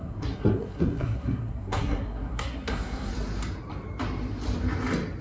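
Scattered light clicks and short scrapes of a plastic squeegee card and fingers on car-door window glass as freshly applied tint film is pressed down and checked, over a low steady hum.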